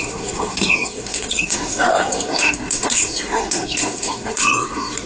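Irregular sharp slaps and taps, about a dozen spread unevenly, over small birds chirping.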